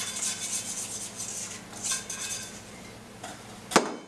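A spatula scraping the last of a custard base out of a stainless steel mixing bowl into a saucepan: a steady rubbing scrape of the blade against the metal. About four seconds in comes a single sharp knock, as the metal bowl is set down on the counter.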